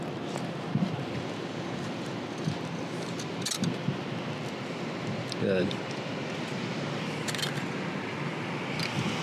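City street ambience: steady traffic noise with some wind. A sharp click comes about three and a half seconds in, and a short voice sound about five and a half seconds in.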